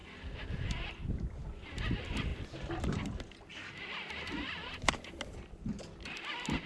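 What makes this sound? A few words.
voice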